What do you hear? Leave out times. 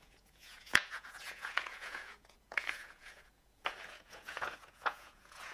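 A glossy paper CD booklet being handled and its pages flipped, rustling in a string of short bursts.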